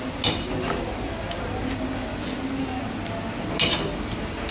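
Wooden chopsticks and a wire mesh strainer tapping against a steel pot while boiled noodles are lifted out to drain: a sharp click about half a second in, another near the end, and a couple more just after it.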